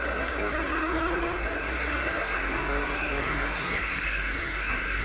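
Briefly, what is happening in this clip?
1000 cc superbike engine pulling hard under acceleration, its pitch climbing steadily.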